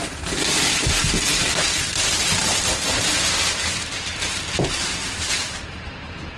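Plastic shrink wrap crinkling and crackling as it is pulled off a cardboard box, with a few sharp snaps along the way; it dies down about a second before the end.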